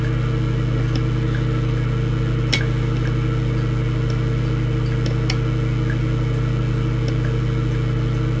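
Steady low electrical mains hum, with a single light click just under three seconds in.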